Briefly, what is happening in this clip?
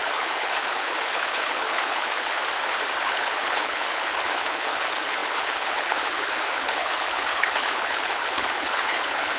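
Steady rain falling: an even hiss with scattered sharper drop ticks and no thunder.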